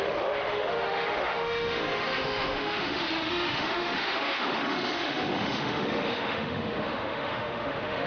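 F-16 Fighting Falcon fighter jet's engine noise as it flies a demonstration pass, a loud, steady rushing roar.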